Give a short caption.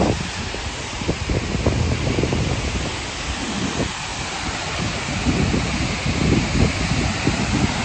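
Strong wind buffeting the microphone in uneven gusts, over the steady wash of heavy surf.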